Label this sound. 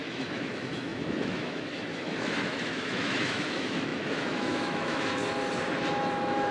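train horn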